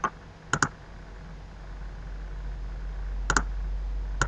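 Computer mouse button clicks. A faint tick near the start, then three clicks, each a close double tick of press and release: one about half a second in and two near the end. A faint low hum runs underneath.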